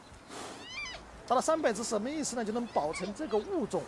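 Giant panda cubs bleating and squealing as they play-fight: short high calls about a second in, then a busier run of short rising-and-falling calls.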